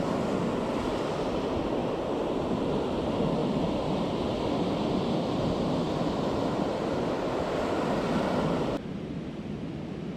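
Surf breaking and washing onto a pebble beach, a steady loud rushing; about nine seconds in it drops suddenly to a quieter rush.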